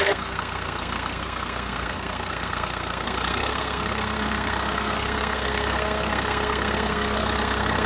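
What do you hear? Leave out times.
1939 Fordson N tractor's four-cylinder engine running steadily under load as it pulls a reaper-binder through oats, with the binder's mechanism clattering.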